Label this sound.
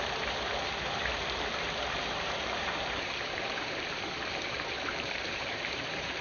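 fountain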